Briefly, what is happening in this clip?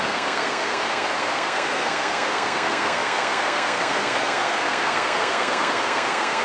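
Steady, even hiss of background noise that holds at one level without pauses or changes.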